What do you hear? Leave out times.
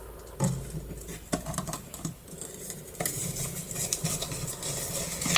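Small screwdriver turning a screw into the steel cover plate of a mortise bolt lock. A few faint clicks and taps come first.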